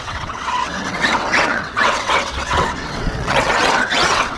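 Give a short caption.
Arrma Kraton EXB RC monster truck on 6S LiPo power: its brushless motor whines up and down in pitch with the throttle, and its tires skid and scrub on concrete.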